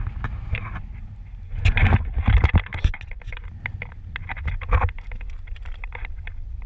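Wind rumbling on the microphone, with many sharp clicks and scrapes of loose flat rocks shifting as a landed brook trout flops on the stones and feet step on the scree, a dense burst of clattering about two seconds in.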